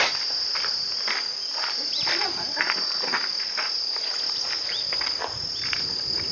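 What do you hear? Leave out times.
Steady high-pitched chirring of insects, with scattered small ticks and a couple of soft thumps.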